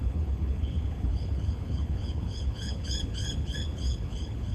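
A bird calling a quick series of short, high chirps, about three or four a second, growing louder midway and fading near the end, over a steady low rumble.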